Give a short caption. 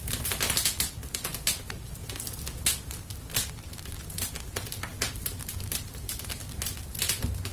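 Fire crackling.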